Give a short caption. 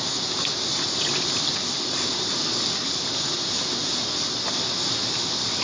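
Water sloshing and splashing as a dog paddles through a pool.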